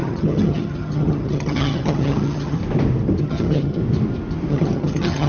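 Skateboard wheels rolling and rumbling across the skatepark ramps, with scattered clacks.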